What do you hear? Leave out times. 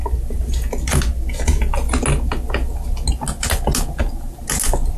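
Hard plastic statue parts knocking and clicking irregularly as a dragon tail piece is worked into its socket.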